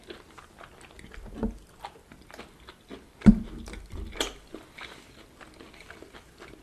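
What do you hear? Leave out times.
Two people chewing pizza close to the microphone: wet chewing and small mouth clicks throughout.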